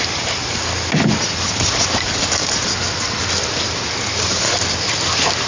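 Rottweiler puppy scampering through grass after a flirt-pole lure, a faint patter and rustle with scattered light ticks. A short, loud double thump about a second in.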